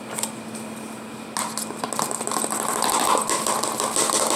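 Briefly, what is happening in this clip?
Spoon stirring quickly in a plastic bowl of slime mixture.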